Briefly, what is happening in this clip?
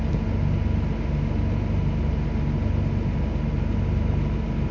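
Scania truck's diesel engine idling steadily.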